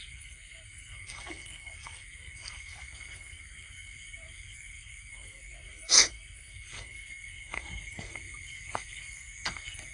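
Night insect chorus: several insects shrill steadily, with a faint high chirp repeating about twice a second and scattered light clicks. One brief, sharp, loud noise cuts in about five and a half seconds in.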